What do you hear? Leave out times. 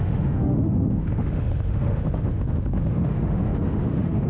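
Magni gyroplane in flight: the engine, propeller and rotor running steadily with wind rush over the airframe. It is loud.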